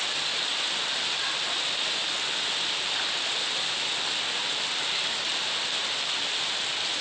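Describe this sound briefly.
Steady rain falling through tree leaves: an even, unbroken hiss of downpour.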